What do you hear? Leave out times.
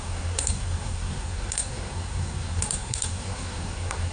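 Irregular, scattered taps and clicks of a computer keyboard and mouse, over a low steady hum.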